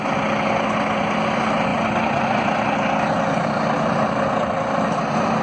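Heavy-haul semi tractor's diesel engine running steadily.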